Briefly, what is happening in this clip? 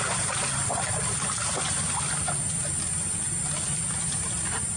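Water splashing as macaques scuffle in shallow water.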